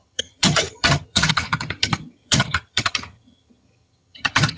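Typing on a computer keyboard: quick runs of keystrokes, broken by a pause of about a second just past the middle.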